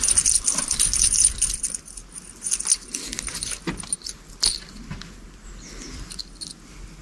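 Shimano Catana spinning reel wound in quickly for about two seconds, a fine whirring tick-tick as a weed-fouled lure is brought in. After that come a few scattered sharp clicks and light metallic jingles.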